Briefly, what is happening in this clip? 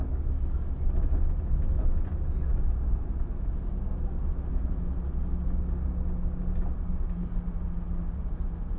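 Irisbus Crossway LE city bus driving, with a steady deep rumble of engine and road.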